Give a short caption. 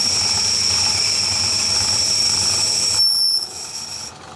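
Lathe boring bar cutting the bore of an aluminium die-holder blank, giving a steady high-pitched squeal on each pass.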